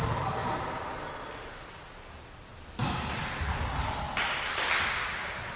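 A volleyball being struck by hand: two sharp smacks about three seconds apart, each ringing on in the echo of a large gymnasium. Short high squeaks of sneakers on the hardwood floor come in between.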